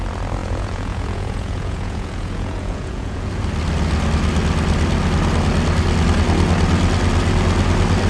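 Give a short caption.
Propeller biplane piston engines droning steadily over a rushing wash of wind and sea noise.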